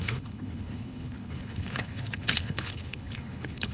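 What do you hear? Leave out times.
Eating by hand: fingers picking apart fried bream on a foil tray, with scattered small clicks and crinkles and some chewing, over a steady low rumble.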